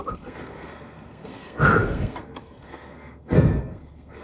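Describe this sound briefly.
Mountain bike rider on a jump trail breathing out hard in four short loud bursts. A steady whine from the bike comes just before the first of them.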